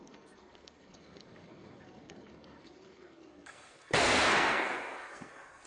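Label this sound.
rifle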